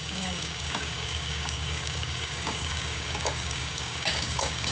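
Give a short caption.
Chicken pieces, onion and carrot sizzling steadily in sauce in a non-stick pot while they are stirred with wooden chopsticks.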